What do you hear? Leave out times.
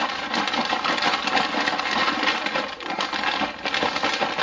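An MRE beverage pouch with hot water and cappuccino powder sealed inside, shaken hard to mix the drink: a fast, rhythmic crinkling of the pouch.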